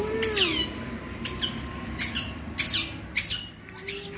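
Otter pup squeaking: about six short, shrill calls, each sliding sharply down in pitch, about half a second apart. A faint low whine sounds under the first calls.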